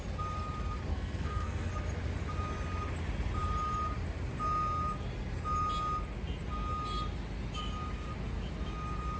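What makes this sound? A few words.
reversing beeper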